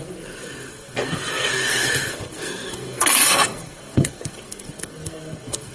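Small parts of a tablet being handled by hand: light clicks and taps, a scratchy rustle lasting about a second, a louder short rustling burst about three and a half seconds in, then a sharp tap.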